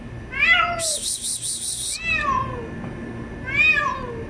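Stray cat meowing three times, each meow a drawn-out call that rises and falls in pitch. Between the first two meows, a high pulsing buzz lasts about a second.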